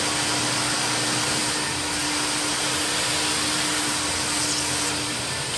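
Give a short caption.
Mytee Lite 8070 carpet extractor running.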